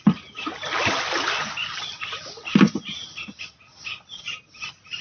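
A person wading through swamp water, the water swishing and splashing around the legs, with two sharp knocks, one shortly after the start and a louder one about two and a half seconds in.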